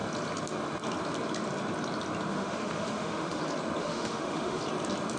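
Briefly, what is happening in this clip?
Whole spices, fennel seeds, cardamom, cinnamon and poppy seeds, frying in hot oil in a pan: a steady sizzle with many small crackles throughout.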